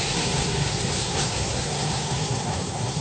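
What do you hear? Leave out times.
Tofu patties sizzling in oil in a nonstick frying pan, over a steady low hum.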